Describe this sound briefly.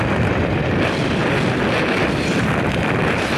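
Wind rushing and buffeting over the microphone of a parachutist's camera after a static-line exit.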